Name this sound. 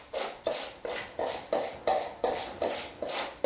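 butter knives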